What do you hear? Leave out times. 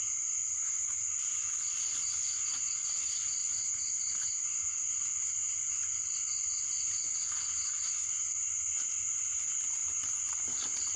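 Night chorus of frogs and insects.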